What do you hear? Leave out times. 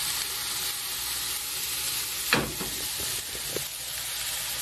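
Chicken breast and cabbage sizzling steadily as they fry in a nonstick pan.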